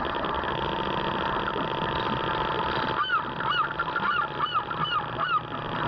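A run of about ten short honking calls from waterfowl, starting about three seconds in and lasting some two and a half seconds. Underneath is the steady whine of the radio-controlled model boat's motor.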